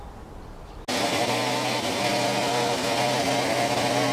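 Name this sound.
chainsaw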